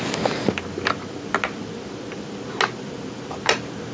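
Light wooden clicks and taps as the small doors of a wooden cabin advent calendar are pushed shut and a figure is set into its compartment: about half a dozen separate sharp ticks, the two clearest about a second apart near the end.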